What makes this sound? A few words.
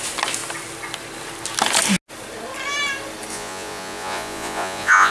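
quail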